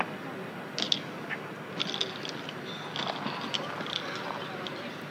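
Low background murmur of voices with a few faint scattered clicks, no close speech.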